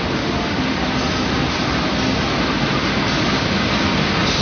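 KAI diesel locomotive running into the station with a train, a steady rumble of the engine and wheels on the rails. A faint high whine slowly falls in pitch through the middle.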